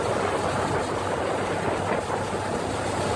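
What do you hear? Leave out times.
John Deere 55H combine running while cutting and threshing wheat: a steady, loud mechanical din from its engine and machinery, with a constant low hum underneath.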